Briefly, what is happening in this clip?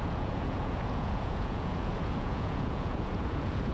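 Steady noise of a car driving along a road, an even rush heaviest in the bass, with no change in speed or pitch.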